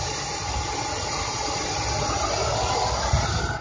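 Aerosol spray can sprayed in one continuous hiss of about four seconds, cutting off just before the end.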